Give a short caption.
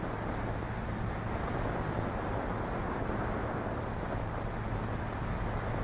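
Light single-engine propeller aircraft in steady flight: an even engine-and-propeller drone with a low hum, mixed with wind rushing over the microphone.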